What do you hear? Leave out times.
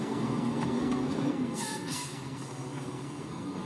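Diesel garbage truck engine revving up and down repeatedly as it drives the hydraulic arm that lifts and dumps a cart into the hopper, with several short air-brake hisses.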